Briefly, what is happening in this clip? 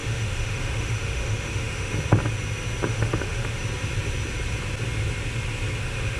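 Vacuum cleaner running steadily, its suction drawn through a long clear plastic tube, with about a dozen short irregular thumps as craft pom-poms are sucked into the tube.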